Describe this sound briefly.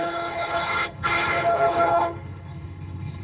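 Tri-Rail diesel locomotive's multi-note air horn sounding the grade-crossing signal.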